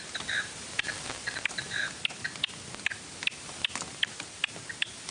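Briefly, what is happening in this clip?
Red-legged partridge calling.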